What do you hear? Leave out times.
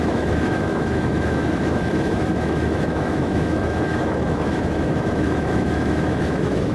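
A motorboat's engine running steadily at speed, over rushing water and wind buffeting the microphone.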